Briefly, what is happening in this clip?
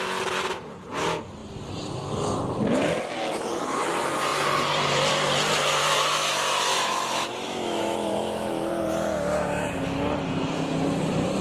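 Engines of off-road race trucks racing on a dirt track, revving up and dropping back again and again as they accelerate, change gear and pass, with more than one engine heard at once at times.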